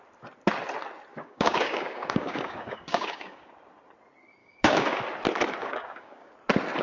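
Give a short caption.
Fireworks exploding.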